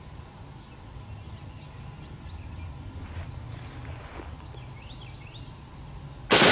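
One very loud shot from an Armalite AR-50 .50 caliber bolt-action rifle with a muzzle brake, about six and a half seconds in, its blast ringing away over about a second.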